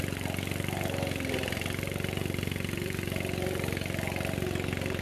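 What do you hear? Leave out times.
Vigorun remote-control tracked mower's petrol engine running steadily as it mows long grass. Its pitch dips and recovers several times.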